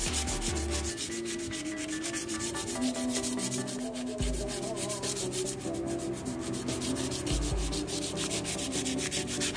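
Sandpaper rubbed by hand over a painted metal scooter fender in quick, even back-and-forth strokes, scuffing down the old paint for a repaint.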